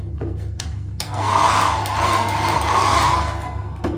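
Wall-mounted Dolphy hair dryer switched on about a second in after a couple of handling clicks, blowing with a steady rush of air and motor whir, fading near the end.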